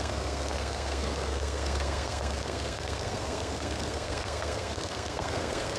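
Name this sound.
ambient noise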